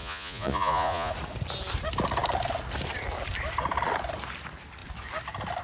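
American woodcock peenting on the ground: a buzzy, nasal call repeated four times, about a second and a half apart, each note stepping down slightly in pitch.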